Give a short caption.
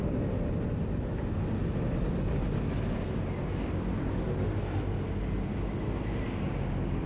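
Steady road traffic noise, with motor vehicle engines running.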